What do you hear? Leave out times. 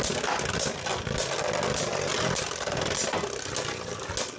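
Beyblade Burst Cho-Z spinning tops, Z Achilles and Archer Hercules, whirring on a plastic stadium floor with rapid sharp clicks as they clash.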